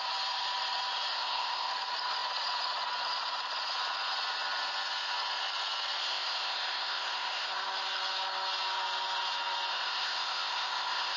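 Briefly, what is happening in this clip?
Single-seat ultralight helicopter in a low hover: its small engine and rotor run steadily with a high-pitched drone, the pitch wandering slightly as the throttle is worked.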